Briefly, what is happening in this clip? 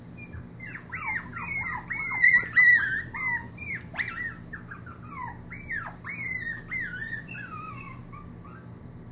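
Puppy whining at a gate.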